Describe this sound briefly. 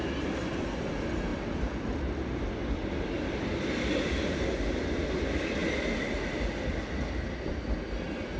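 Polish EP09 electric locomotive pulling out with a train of passenger coaches.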